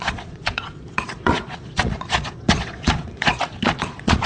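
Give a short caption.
Wooden pestle pounding shredded green papaya salad in a clay mortar while a spoon turns it over.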